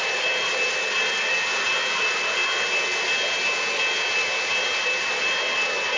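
O-gauge three-rail model trains running on the layout: a steady whirring rumble of wheels and motors on the track, with a thin high whine held over it.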